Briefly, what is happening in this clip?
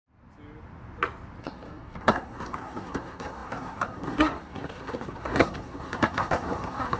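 Skateboards rolling over concrete and asphalt, with several sharp clacks as boards hit the ground.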